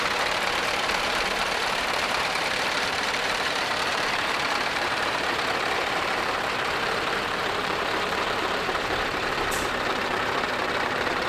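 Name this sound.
truck engine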